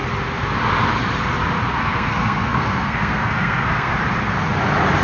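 Distant engine rumble, steady and slowly growing louder.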